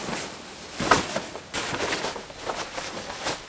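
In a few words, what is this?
fabric rustling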